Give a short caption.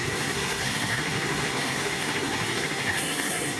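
Small Diema narrow-gauge diesel locomotive engine running, growing louder as it approaches.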